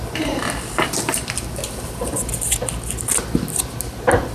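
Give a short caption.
Irregular crinkling and rustling of a bag and wrapped candy as candy is packed into the bag by hand, in a string of short, sharp crackles.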